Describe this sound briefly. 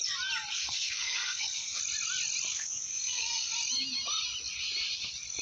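Soft, steady sizzling of boiled potato and cauliflower frying in hot oil and masala in a large kadhai, with scattered clicks as a long ladle stirs and scrapes the pan and a few faint high chirps.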